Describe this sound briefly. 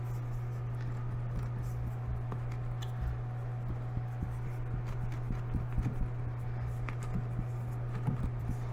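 Concrete tile being pressed and shifted by hand into wet thinset on a wall.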